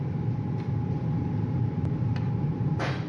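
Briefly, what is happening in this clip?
A steady low machine hum with a thin steady tone above it, broken now and then by short clicks and knocks and a few brief noisy scrapes.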